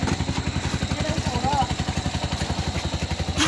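Auto-rickshaw's single-cylinder engine running steadily with a rapid, even chug.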